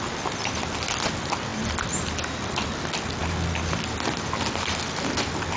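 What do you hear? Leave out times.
Dachshund gnawing a hard, dry chew.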